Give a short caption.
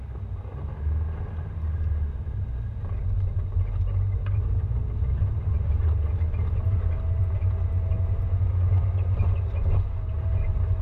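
Off-road vehicle driving slowly over a rough gravel forest track.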